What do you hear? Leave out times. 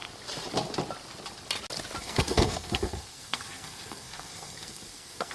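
Hot oil crackling and sizzling as chicken legs deep-fry in a wok, a steady patter of small pops.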